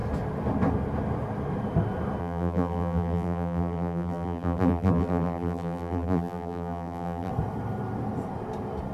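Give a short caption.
Running sound from inside a Tokyo Waterfront Railway 70-000 series electric train with Mitsubishi GTO-VVVF inverters: a steady rumble of wheels on rail with scattered clicks.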